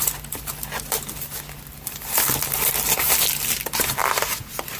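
Notebook pack's wrapping being torn open and crumpled by hand: crinkling, tearing rustles with scattered sharp crackles, busier in the second half.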